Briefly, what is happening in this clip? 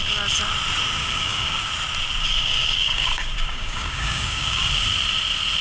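Airflow buffeting a camera microphone in flight under a tandem paraglider.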